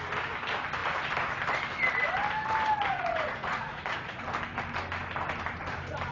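A crowd applauding and cheering, with a voice or two calling out in long rising-and-falling whoops about one and a half seconds in, where it is loudest.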